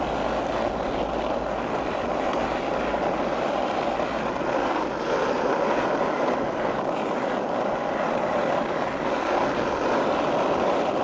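Skateboard wheels rolling over rough asphalt street: a steady, loud rumble.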